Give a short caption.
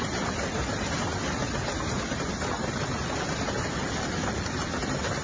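Heavy hail and rain falling hard, a dense, steady, unbroken noise.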